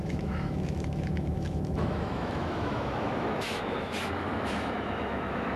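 Bus engine running steadily, then, about one and a half seconds in, the louder rushing sound of the bus on the road, with three short air-brake hisses about three and a half to four and a half seconds in as it comes to a stop.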